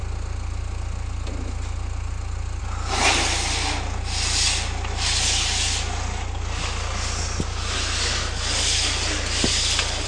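A long standing seam metal roofing panel being pulled up a ladder by hand, sliding and rubbing in a series of strokes that start about three seconds in, over a steady low rumble.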